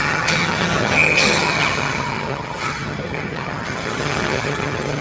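Ice hockey game ambience in a rink: a steady din with spectators' voices, and a few sharp clacks of sticks and puck in the first two seconds.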